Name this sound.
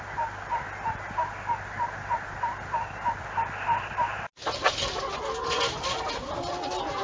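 chicken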